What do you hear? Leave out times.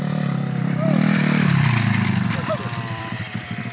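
Small Honda 50 pit bike's single-cylinder four-stroke engine revving.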